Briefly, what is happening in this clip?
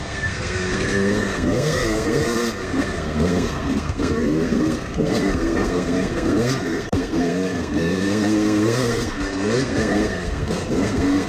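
Yamaha 250 two-stroke dirt bike engine running under way, its pitch rising and falling again and again as the throttle is opened and closed.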